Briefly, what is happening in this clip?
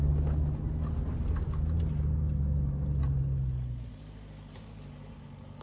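Stage 2 remapped Isuzu D-Max V-Cross diesel engine driving.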